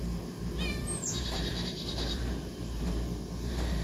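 A songbird singing faintly: a few quick falling chirps about a second in, then a high falling note that breaks into a rapid trill lasting about a second, over a steady low hum.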